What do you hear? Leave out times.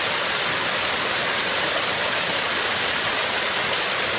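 Fast mountain stream rushing and churning around boulders, a steady wash of water noise.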